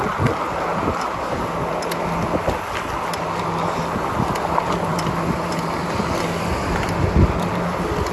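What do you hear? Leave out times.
Wind buffeting the microphone while riding an e-bike along a road.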